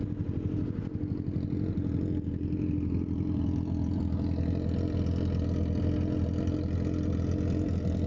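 Motorcycle engines idling steadily at a standstill: a BMW HP4 superbike's inline-four on a full GP exhaust, alongside a Yamaha YZF-R125 single.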